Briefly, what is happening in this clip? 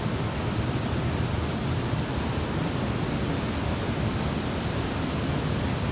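Dry Falls waterfall rushing steadily, heard up close from behind its falling curtain of water.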